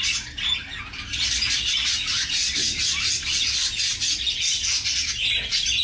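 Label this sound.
budgerigar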